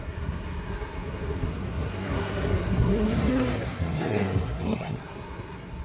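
A road vehicle driving past. It grows louder to a peak about three seconds in and then fades, its engine note dropping in pitch as it goes by.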